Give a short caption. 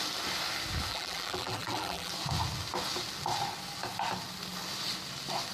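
Spatula stirring masala paste into mashed roasted brinjal in hot oil in a non-stick pan. A faint steady sizzle runs throughout.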